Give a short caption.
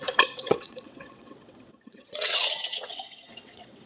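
Close-up chewing of a crunchy pizza crust: a quick run of small crunches and mouth clicks.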